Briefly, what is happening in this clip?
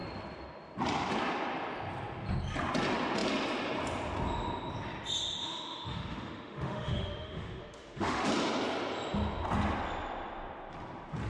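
Racquetball doubles rally.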